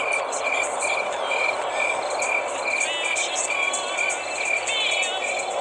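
Night ambience of crickets and frogs calling. A regular chirp pulses two to three times a second over a steady hiss, with shorter high trills and a few warbling calls scattered through it.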